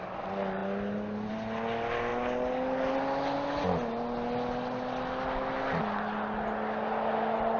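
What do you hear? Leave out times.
Jaguar F-Type sports car engine accelerating.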